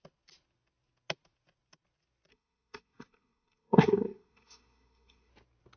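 Scattered small clicks and taps of a screwdriver tip working at a stuck screw in a plastic laptop bottom panel, with one louder short clatter about three and a half seconds in.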